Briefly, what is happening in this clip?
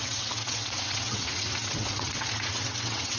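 Squares of filled msemen dough frying in hot oil in a non-stick pan.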